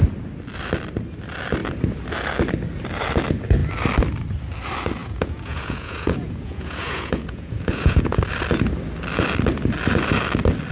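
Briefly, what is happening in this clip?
Fireworks going off in quick succession.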